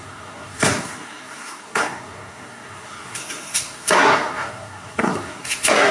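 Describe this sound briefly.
Kitchen knife slicing through raw sweet potato and striking the cutting board.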